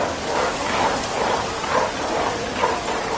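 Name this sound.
stork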